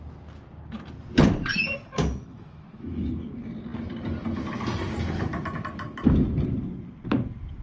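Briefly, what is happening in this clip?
Rear ramp door of an enclosed cargo trailer being unlatched and lowered.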